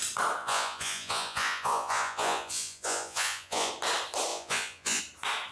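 A rapid, even series of sharp taps, about four a second, each with a short noisy decay.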